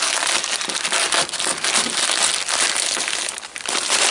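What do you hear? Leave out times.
Black plastic sheeting around a flexible duct crinkling and rustling as hands press and wrap it, with duct tape being pulled off the roll and pressed down over it. The crackling comes in uneven surges.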